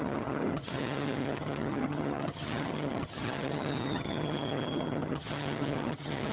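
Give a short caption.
Fireworks display.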